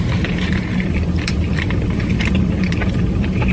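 A person chewing a mouthful of hamburger with scattered soft clicks, over a steady low hum inside a car.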